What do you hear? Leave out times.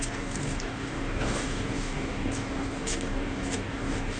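Foil wrapper of a Panini Mosaic basketball card pack being handled and torn open by hand.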